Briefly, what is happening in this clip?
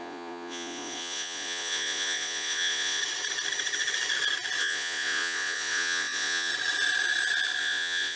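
Benchtop bandsaw cutting a slice of timber decking board.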